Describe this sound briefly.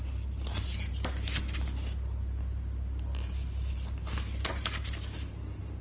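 Glossy paper pages of a thick booklet being turned by hand.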